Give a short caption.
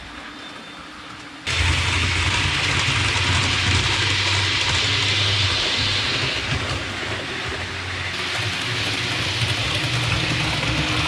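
Hornby OO gauge model Advanced Passenger Train running on the layout track, its wheels rolling over the rails with the motor humming.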